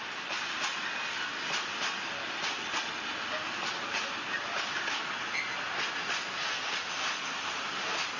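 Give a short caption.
Loaded flat freight wagons rolling past, their steel wheels clicking continuously over the rail joints at a steady pace.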